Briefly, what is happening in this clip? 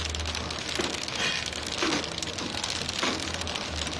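Flow-wrap packing machine running as it wraps clutch plates in plastic film: a steady crackling clatter.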